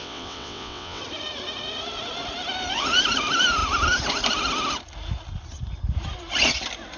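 Electric motor and gears of a radio-controlled off-road truck whining, the pitch climbing and wavering about two and a half seconds in, then cutting off suddenly; a few knocks and low bumps follow.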